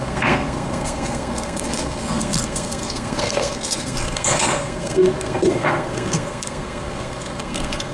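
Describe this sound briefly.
A Casio Pro Trek PRG-30's soft silicone-resin band being fastened on a wrist.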